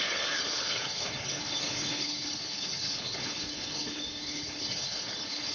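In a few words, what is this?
CNC router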